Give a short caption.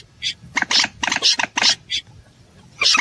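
Looped bird-lure recording of Mandar (common moorhen) and Berkik (snipe) calls.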